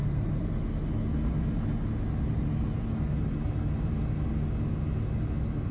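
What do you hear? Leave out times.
Boeing 757-300 jet engines at takeoff thrust heard from inside the cabin, a loud steady roar with a deep rumble from the wheels rolling down the runway.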